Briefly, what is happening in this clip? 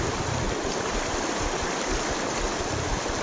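Shallow mountain river rushing steadily over rocks in a riffle, close by.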